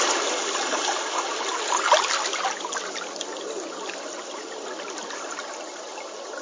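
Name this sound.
water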